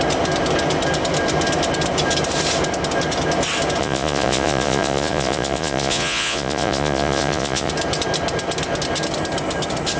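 Diesel freight locomotives running close by: a steady engine rumble with a hum. A few short hisses of air cut through it, the longest and loudest a little past the middle.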